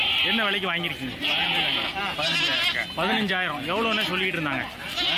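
A goat bleating amid the steady talk of a crowded livestock market.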